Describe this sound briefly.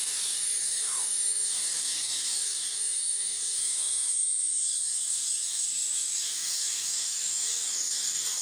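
Modified pulling tractor running at full power under load, its pitch wavering as the revs rise and fall.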